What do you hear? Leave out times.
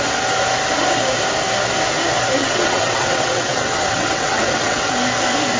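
Hand-held hair dryer running steadily while blow-drying wet hair: a constant rush of air with a faint steady motor whine.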